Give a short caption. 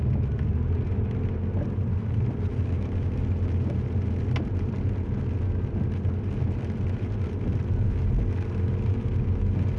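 Car driving on a wet road, heard from inside the cabin: steady engine drone and tyre hiss on the wet surface, with a few sharp ticks and taps.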